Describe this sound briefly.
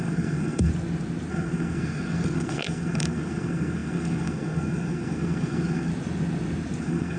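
A steady low hum runs throughout. A few short, sharp knocks cut through it.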